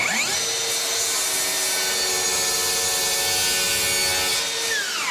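Cordless DeWalt circular saw spinning up and crosscutting an 8-foot 2x4, a loud steady whine while the blade is in the wood, then winding down in pitch near the end.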